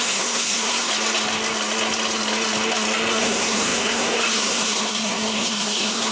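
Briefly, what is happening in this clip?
1600-watt electric blender with a stainless steel jar running at a steady speed, grinding turmeric.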